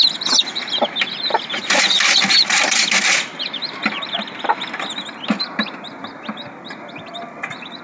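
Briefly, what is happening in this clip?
Domestic chicks peeping in short, high, falling chirps, with a broody hen clucking low beside them and small scratching and pecking sounds in the straw.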